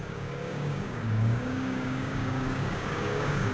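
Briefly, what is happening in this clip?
Car engine heard from inside the cabin while it is driven hard on a track, revving up and falling back again and again, with several short noisy bursts.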